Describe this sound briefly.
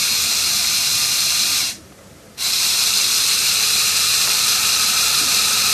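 Motor-driven Lego sliding-door mechanism running.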